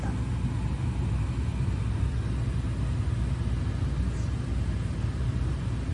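Steady low rumbling noise with a hiss inside a car's cabin, cutting in suddenly just after the start.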